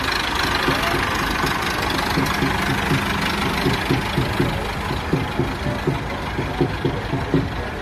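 ATS 290 4x4 tractor's diesel engine running at low speed, a steady chugging with regular low knocks about three a second that stand out more in the second half.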